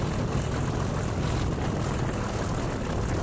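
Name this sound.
diesel locomotive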